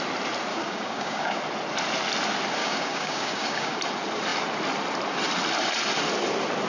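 Leaves and branches rustling and crackling as a long-tailed macaque climbs down through a leafy tree, over a steady outdoor hiss. The loudest rustle comes about five and a half seconds in.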